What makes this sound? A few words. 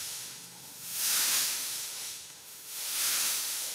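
ambient hiss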